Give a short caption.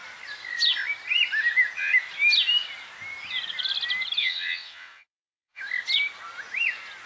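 Many small birds chirping, a busy mix of short high calls and whistles.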